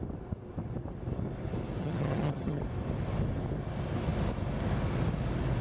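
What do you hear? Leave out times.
Marine diesel engines running steadily, with wind buffeting the microphone.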